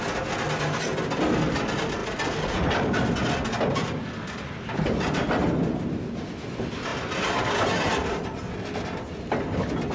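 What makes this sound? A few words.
railway wagons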